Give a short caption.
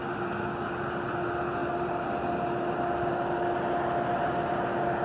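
Metra commuter train pulling away.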